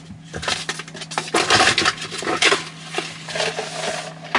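Small objects clattering and rustling as a hand rummages through the Tesla Model Y's centre-console storage bin, a run of irregular clicks and knocks with a louder knock near the end.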